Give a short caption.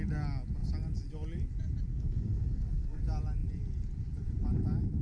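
Wind buffeting the microphone: a loud low rumble that swells and eases in gusts.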